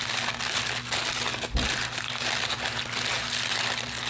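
Aluminium foil wrapper crinkling and crackling as it is peeled open from around a taco.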